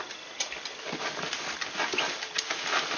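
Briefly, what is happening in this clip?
Shetland sheepdogs' claws ticking on a wooden floor in light, irregular taps as the dogs move about.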